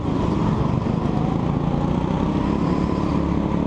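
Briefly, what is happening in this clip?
Onboard sound of a go-kart's engine running hard, its pitch rising and falling with speed through the corners.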